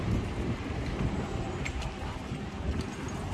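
Steady wind noise buffeting the microphone of a camera moving along a city street, with street traffic faint beneath it.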